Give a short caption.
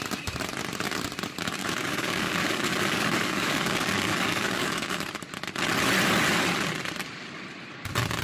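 Sanseverese-style fireworks battery firing its finale: a dense, rapid string of firecracker bangs like machine-gun fire.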